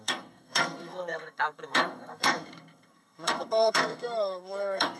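Sharp metal-on-metal hammer blows on a tractor trolley's wheel hub, struck through a bar or tool during a wheel bearing change. There are about seven irregularly spaced strikes, each ringing briefly, with a pause of about a second and a half past the middle.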